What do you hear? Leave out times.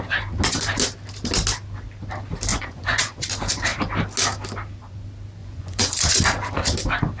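Two small dogs play-fighting on a sofa: quick panting and breathy huffs mixed with scuffling of paws and bodies against the cushions, in short irregular bursts.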